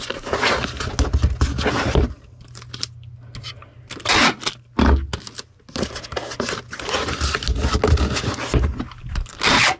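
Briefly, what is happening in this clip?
A comic book being packed for shipping: packaging material rustling, scraping and tearing in irregular bursts, with several sharp knocks.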